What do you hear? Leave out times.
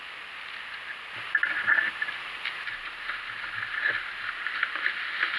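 Clear plastic zip-lock bags crinkling and rustling as they are handled, with a few sharper crackles.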